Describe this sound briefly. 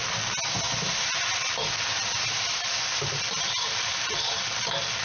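Pad thai rice noodles sizzling in a hot wok while a metal spatula stirs and tosses them, scraping and clicking against the pan.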